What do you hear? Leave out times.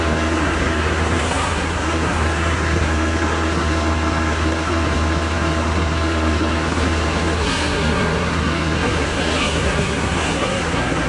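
A vehicle engine idling steadily close by, a constant low hum under road-traffic noise, with a few faint clinks.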